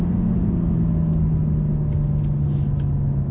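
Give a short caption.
BMW M550d's quad-turbo 3.0-litre inline-six diesel heard from inside the cabin, pulling in a low gear. Its note rises and falls several times as the car speeds up and eases off.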